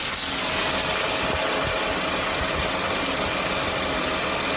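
An engine running steadily in the background, with a few light clicks near the start and a soft knock about one and a half seconds in.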